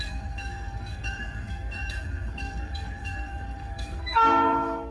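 Train horn sounding one short blast of several notes at once about four seconds in, fading within a second. Before it, the light ringing of wind chimes.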